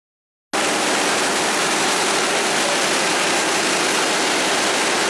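Steady, loud running noise of food-factory processing machinery on a frying line, cutting in suddenly about a second in.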